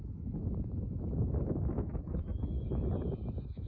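Wind buffeting the microphone: a loud, low, ragged rumble that builds over the first second and keeps gusting.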